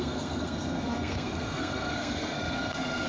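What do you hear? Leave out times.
Tram rolling past at low speed on wet rails: a steady rumble that grows slightly louder as it nears, with a faint high whine on and off.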